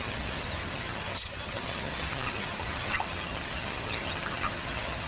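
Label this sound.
water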